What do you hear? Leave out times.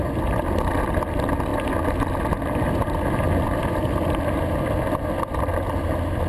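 Mountain bike rolling fast down a gravel road.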